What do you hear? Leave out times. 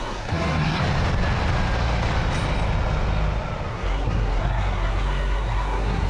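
Diesel semi-truck engines running as heavy trucks pull past at low speed, one after another, with a steady low drone.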